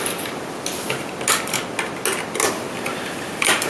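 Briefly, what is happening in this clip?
Clicky mechanical keyboard switches on a macropad being pressed by hand: a few separate clicks.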